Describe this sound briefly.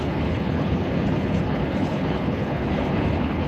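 Steady engine and road noise inside the cab of a moving semi-truck.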